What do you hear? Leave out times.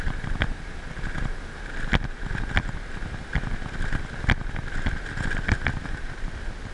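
A vehicle under way.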